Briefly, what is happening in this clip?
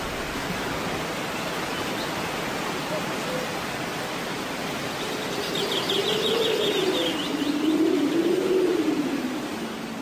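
Sea surf rushing steadily, with three short bursts of a rapid, high bird trill.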